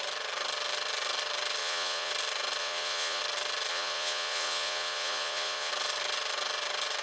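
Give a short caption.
Recycled refrigerator compressor running as a vacuum pump, a steady mechanical hum with a few fixed tones.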